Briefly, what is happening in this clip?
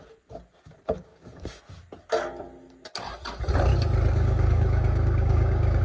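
Kubota L2501 tractor's three-cylinder diesel engine being started cold.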